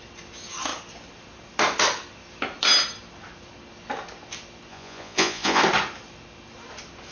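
Scattered clinks and clicks of a measuring spoon and a food processor's plastic bowl, lid and feed tube being handled as salt is added to chopped garlic; the loudest is a ringing clink about two and a half seconds in, with a quick run of clicks near two-thirds of the way and one more near the end.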